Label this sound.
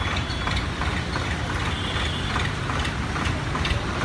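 vehicle engine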